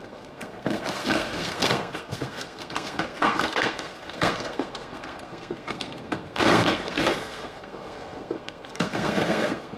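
Hands working a cardboard box: scattered taps and rustling scrapes as packing tape and a plastic packing-slip pouch are peeled off the cardboard, with longer scraping stretches about six and a half seconds in and again near the end, where a knife is put to the tape.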